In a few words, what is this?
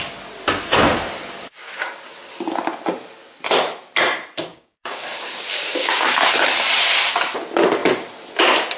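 kitchen handling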